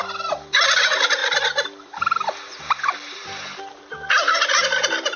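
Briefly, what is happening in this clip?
Tom turkey gobbling: a run of loud, rattling gobbles, repeated several times with short pauses between them.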